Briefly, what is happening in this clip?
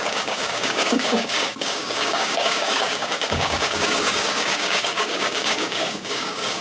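Semogue 830 boar-bristle shaving brush working Palmolive Sensitive cream into lather on a few days' stubble: a steady, scratchy rubbing of quick brush strokes.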